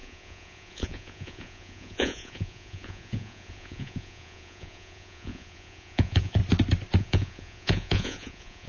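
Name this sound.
keyboard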